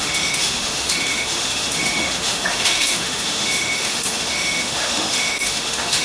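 A vehicle's reversing alarm beeps steadily, a single high tone repeating a little more than once a second, over a steady hiss. Scattered sharp clicks and taps sound through it, the loudest one right at the start.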